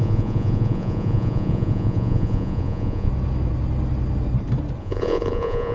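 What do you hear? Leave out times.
Steady engine and road hum of the dashcam vehicle as it drives slowly along a winding road.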